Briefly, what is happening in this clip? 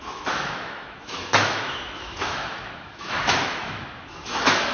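Squash rally.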